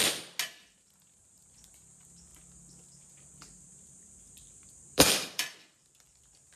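Glock 48 9mm pistol fired down range: two sharp reports about five seconds apart, each followed within half a second by a second, quieter report.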